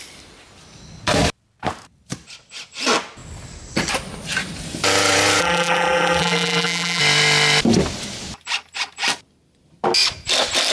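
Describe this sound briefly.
Scattered knocks and scrapes of hand work.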